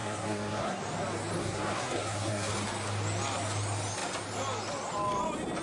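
Electric RC touring cars racing on asphalt, their brushless motors giving thin, high-pitched whines that rise and fall as they accelerate and brake, over a loud, steady noisy background. A steady low hum runs underneath and fades out about four and a half seconds in.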